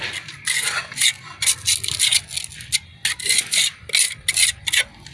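Steel trowel scraping cement mortar against hollow bricks and the slab, a quick, irregular series of short scrapes.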